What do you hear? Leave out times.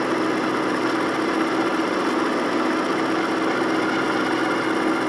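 The drive motor and gears of a 1/6-scale radio-controlled Hummer H1 give a steady whine as it tows a model helicopter.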